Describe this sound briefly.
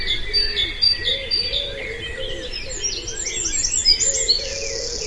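A dawn chorus: many songbirds singing and chirping at once in a dense, overlapping tangle of high notes, with a repeated lower arching call running beneath.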